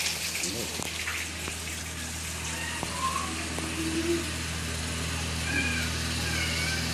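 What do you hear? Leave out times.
Small children's faint high-pitched whimpers and vocal sounds over a steady low hum in a room.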